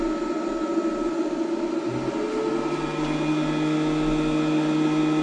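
The SUN GTIL2 2000 W solar inverter's internal cooling fan runs at speed with a steady whir, its pitch rising a little about two seconds in. The fan switches on only once the inverter's heatsink passes about 50 °C under load.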